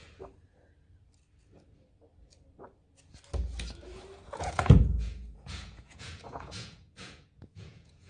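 A hardcover book being handled and its pages turned: a run of short papery rustles starting about three and a half seconds in, with a dull thunk about five seconds in.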